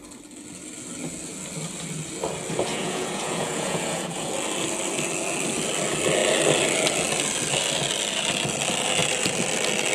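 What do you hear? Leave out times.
A model diesel locomotive running along model railway track, its motor and wheels rattling and clicking on the rails. It grows steadily louder as it approaches.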